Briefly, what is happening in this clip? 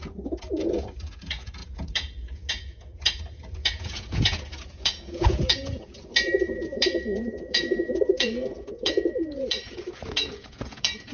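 Domestic pigeons cooing, with repeated low, warbling coos.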